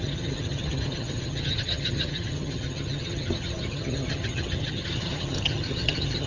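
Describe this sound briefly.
Daido Predator 200L baitcasting reel being cranked to retrieve a surface frog lure: a fine rapid ticking in short spells, over a steady low outdoor rumble.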